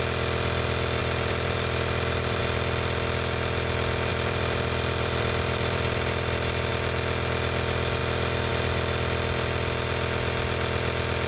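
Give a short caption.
Home compressor nebulizer running: its small piston air pump gives a steady, unchanging mechanical hum and buzz.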